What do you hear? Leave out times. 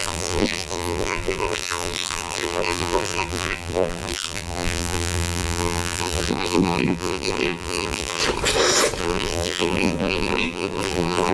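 Close-miked chewing and biting of a Sno Ball snack cake (chocolate cake, marshmallow and coconut coating), full of wet, irregular mouth smacks and clicks.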